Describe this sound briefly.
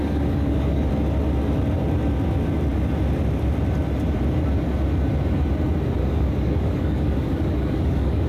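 Cabin noise of an Airbus A319 airliner climbing after takeoff: a steady, loud low rumble of the jet engines and airflow, with a few faint steady hums on top.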